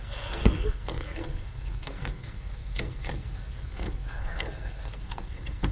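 Steady high-pitched chirring of an outdoor insect chorus, with scattered soft clicks and a louder rustling thump from the camera being handled near the end.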